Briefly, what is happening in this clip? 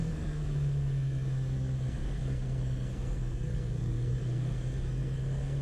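A 1989 Chevrolet Chevette 1.6 SL's four-cylinder engine, heard from inside the cabin, pulling the car along.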